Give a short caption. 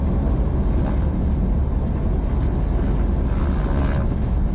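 Light aircraft's piston engine and propeller heard from inside the cockpit, a rough low rumble at taxi power.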